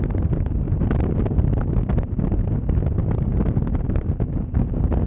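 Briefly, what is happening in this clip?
Loud, steady wind rush buffeting the microphone of a motorcycle riding at road speed, with the Triumph Tiger 800 XCx's three-cylinder engine running underneath.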